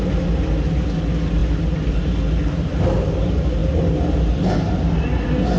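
Racing car engines running, out of sight, as a steady low rumble.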